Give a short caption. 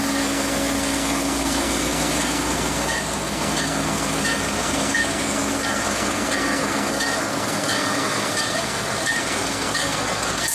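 FCCA diesel-electric locomotive 533 running close by as it slowly hauls container flatcars, its engine giving a steady hum.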